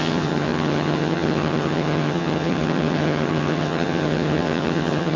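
Steady mechanical din of a weaving shed with many looms running together, with a low hum underneath. It swells in at the start.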